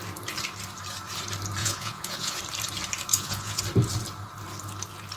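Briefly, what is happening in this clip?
Hands kneading and squishing a wet grated-onion and spice chermoula in a glass bowl and rubbing it onto meat: faint wet squelches and small clicks.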